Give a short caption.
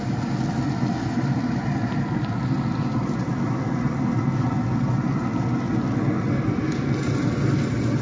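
Steady motor hum with several steady tones, the running fan of a Traeger pellet grill.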